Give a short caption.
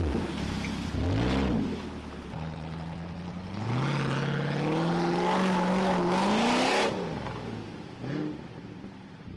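Four-wheel-drive vehicle's engine revving hard in repeated bursts, pitch climbing and dropping, as it pushes through deep mud with wheels spinning and slinging mud.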